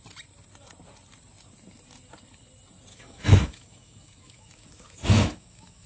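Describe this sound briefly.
Rats scrabbling in a wooden cage: faint scattered scratches and taps.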